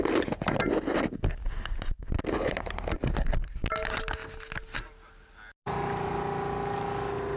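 Handling noise from a small action camera knocking and rubbing against a truck's steering wheel: a run of uneven clicks, bumps and scrapes. About five and a half seconds in it cuts abruptly to a steady machine hum with a few held tones.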